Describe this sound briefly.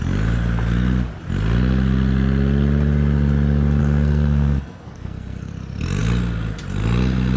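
Land Rover Discovery TD5's tuned five-cylinder turbodiesel revved hard in repeated bursts as the truck spins its 37-inch mud tyres through deep mud.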